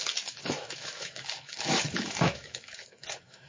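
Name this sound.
plastic packaging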